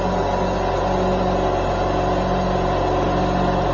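Steady low hum with a faint hiss from a lit bead-making torch and its oxygen supply running, unchanging throughout.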